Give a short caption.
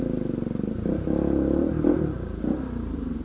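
Bajaj Pulsar NS200's single-cylinder engine running under way with the dB killer pulled from its exhaust, the note swelling and rising with the throttle several times.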